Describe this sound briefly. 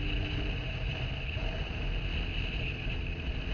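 Steady wind and road noise from riding, with heavy low buffeting and a constant hiss.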